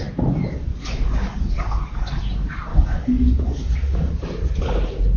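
Children and congregation in a church shuffling and murmuring as a group of children moves about, with scattered brief voices and small noises.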